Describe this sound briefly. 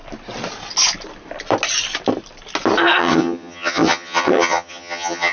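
Metal spoon clinking and scraping against a steel plate of rice in repeated short strokes as someone eats.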